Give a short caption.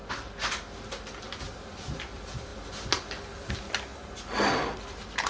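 A few small clicks and taps.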